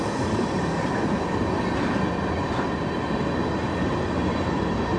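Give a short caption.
Freight cars of a manifest train rolling past at close range: a steady rumble of steel wheels on rail, with faint steady high ringing tones.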